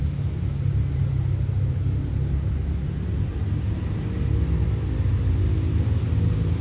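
Steady low rumble with a thin, constant high-pitched whine above it.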